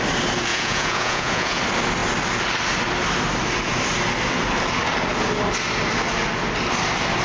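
Steady loud rumbling noise of an ice hockey rink during play, with no separate events standing out.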